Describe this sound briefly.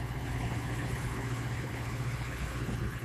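Caltrain diesel-hauled bilevel passenger train pulling out and moving away.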